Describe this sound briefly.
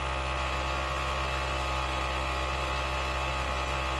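Restored Auto Union GG 400 generator's engine running steadily at constant speed, smooth and even with no misses or speed changes.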